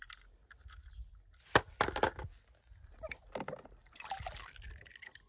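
A hand sloshing and splashing in water in a plastic tub, with a few sharp clicks and knocks, the loudest about one and a half seconds in.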